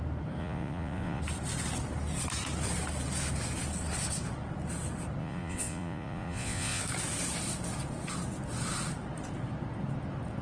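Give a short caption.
Paper instruction sheet rustling as it is handled and shifted, in several separate stretches.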